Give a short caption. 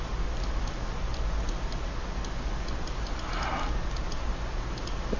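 Computer mouse clicking, a string of irregular light clicks over a low, steady hum from the recording.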